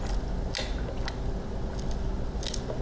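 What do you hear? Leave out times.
Close-up chewing of a burrito: wet mouth clicks and smacks that come steadily.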